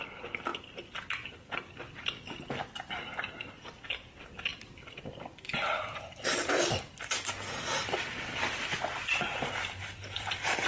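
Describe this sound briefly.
A person chewing and biting food close to the microphone.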